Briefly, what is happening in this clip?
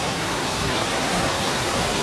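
Outdoor waterhole ambience: a steady hiss of background noise.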